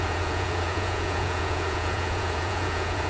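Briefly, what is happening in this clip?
A 3 kVA Axpert-type hybrid inverter running on battery while powering a load. It gives a steady low hum with an even hiss over it and a faint steady whine, unchanging throughout.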